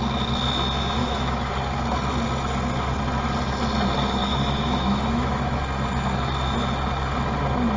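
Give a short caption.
Optical lens edger running, its bevel wheel grinding about a quarter millimetre off the edge of a Transitions bifocal plastic lens so it will fit the frame. A steady motor hum.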